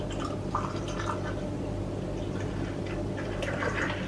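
Beer being poured from a bottle, a thin stream splashing and gurgling in short spells, over a steady low hum.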